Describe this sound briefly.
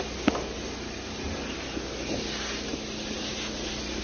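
Carpet pre-spray hissing from a pressurized spray wand in repeated bursts as the enzyme stain solution is misted over the carpet, with a steady low hum of equipment underneath and a few light clicks.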